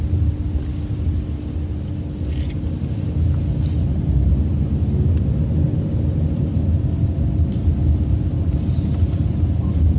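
Car driving at low speed, heard from inside the cabin: a steady low rumble of the engine and tyres on the road, with a steady hum.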